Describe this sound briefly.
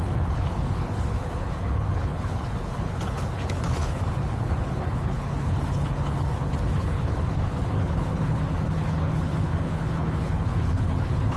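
Inside the cabin of a 2000 BMW E39 540i, its 4.4-litre V8 and the tyres give a steady low rumble while the car drives along at an even pace.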